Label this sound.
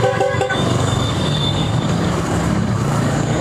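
motorcycle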